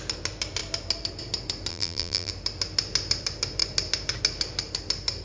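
Small metal mesh sieve shaken and tapped to sift cocoa powder, giving a quick, even run of light metallic ticks, about seven a second.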